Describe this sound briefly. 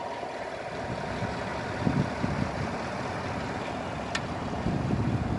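Wind buffeting the microphone.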